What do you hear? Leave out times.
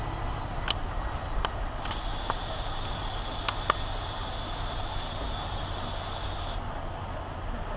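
City bus interior, with the engine and road noise running as a steady low rumble under a hiss.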